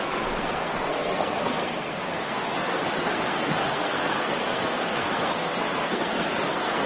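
Small mountain stream running over shallow rocky riffles: a steady rush of flowing water.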